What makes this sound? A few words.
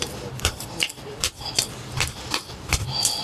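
clay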